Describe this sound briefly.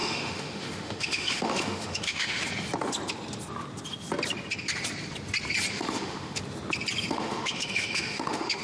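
Tennis rally on a hard court.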